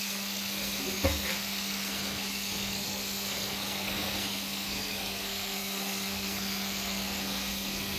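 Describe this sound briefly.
Carpet extraction wand spraying cleaning solution and sucking it back up from a heavily soiled carpet: a steady hiss over a constant low hum.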